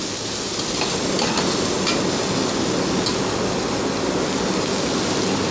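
Sliced onions and green chillies sizzling steadily in hot oil in an aluminium pressure cooker, with a few light clicks of a metal slotted spoon against the pot as they are stirred.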